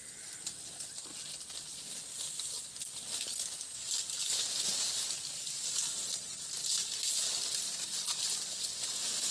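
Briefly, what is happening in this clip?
Cow grazing, tearing and cropping mouthfuls of grass with crisp, irregular ripping and rustling of stems and leaves, louder in a couple of stretches.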